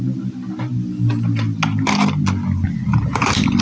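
Light clicks and taps of a clear plastic display box being handled, bunched about halfway through and again near the end, over a steady low hum.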